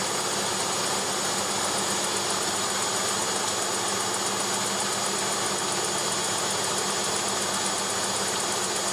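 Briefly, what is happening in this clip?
Front-loading washing machine spinning its drum at high speed in the spin cycle: a steady mechanical drone with a constant high-pitched whine.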